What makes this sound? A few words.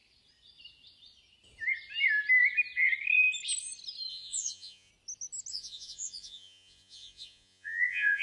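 bird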